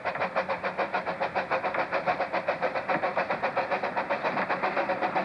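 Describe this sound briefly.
Small saddle-tank steam locomotive working a train.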